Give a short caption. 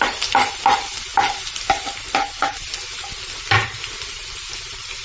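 Sliced onion sizzling in hot oil in a frying pan as it is scraped off a wooden cutting board with a knife.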